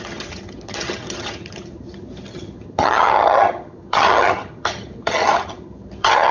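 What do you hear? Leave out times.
A kitchen knife tapping and scraping as chopped onion is pushed into a plastic zip-top bag.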